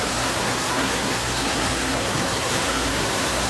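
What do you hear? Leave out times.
Steady, even hiss like running water.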